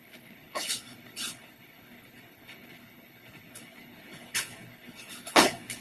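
A few light, sharp clicks and taps of small tools and parts being handled on a workbench, scattered unevenly, the loudest shortly before the end.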